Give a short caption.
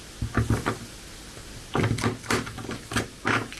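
A cat chewing dried, not-quite-rusk bread.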